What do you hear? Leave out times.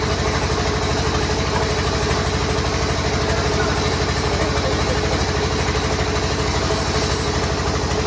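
Large vertical band sawmill running steadily with no change in speed, a constant machine drone with a fast even pulse.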